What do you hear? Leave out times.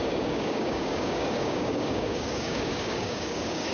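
Auto rack freight cars rolling past close by: a loud, steady rumble of steel wheels on rail.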